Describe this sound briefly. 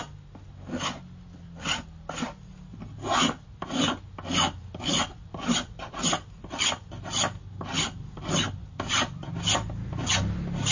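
A blade scraping along a wooden plank by hand, shaving it into a boat paddle.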